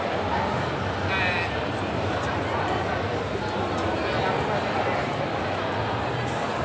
by night on the piazza delle vettovaglie. people having drinks, laughing and chatting till the last bar closes. water buckets being filled and emptied. glass shattering. air humming.
Pisa PI, Italy, 6 October 2018, 22:00